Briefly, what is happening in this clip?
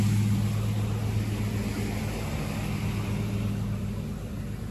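Grain-bin drying fan and electric auger motor running together: a loud, steady low hum over a rush of air, as the fan forces air through the bin and out the auger.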